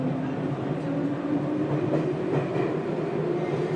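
Tokyu 1000 series electric train accelerating away from a station, heard from inside the car by the doors. The traction motor whine rises steadily in pitch over the rumble of the wheels on the rails.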